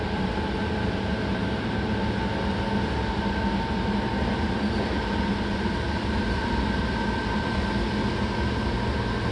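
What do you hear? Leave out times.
Seibu 6000 series electric train running, its Hitachi GTO VVVF inverter and traction motors giving steady whining tones that drift slowly in pitch over the rolling noise of the train.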